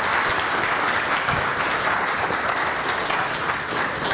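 Audience applauding steadily in an auditorium.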